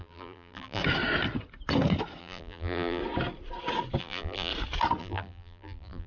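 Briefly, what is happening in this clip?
Hand work on engine hoses: a screwdriver on a hose clamp and rubber hoses being pulled and handled, giving irregular clicks, scrapes and rubbing.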